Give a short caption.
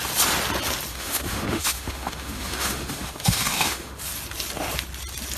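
Dry soil being poured from a metal scoop and pressed in by gloved hands around a pepper seedling set in black plastic mulch: irregular gritty scraping, pattering soil and crinkling of the plastic film.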